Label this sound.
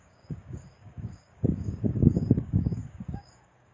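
cricket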